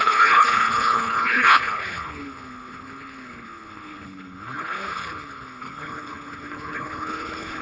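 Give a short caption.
Snowmobile engine revving up and down in repeated throttle blips under load in deep powder.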